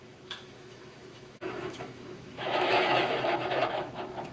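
Vintage wind-up alarm clock's alarm going off: a rapid mechanical rattle that starts suddenly about one and a half seconds in, grows louder a second later and stops near the end.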